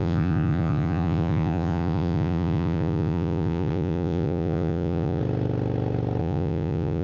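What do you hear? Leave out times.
2017 Harley-Davidson Road Glide Special's Milwaukee-Eight V-twin running under way in traffic.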